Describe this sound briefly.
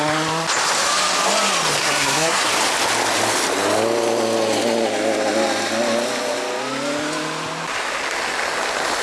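Ford rally cars (Fiesta and Ka) passing one after another on a gravel forest stage. Their engines rev hard, rising and falling in pitch through gear changes and lifts, while the tyres work on loose gravel.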